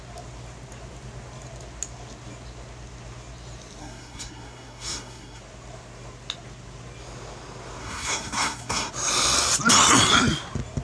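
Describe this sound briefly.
A hit from a glass hand pipe drawn down to the resin at the bottom of the bowl: a few faint clicks.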